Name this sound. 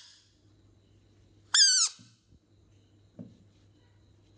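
frog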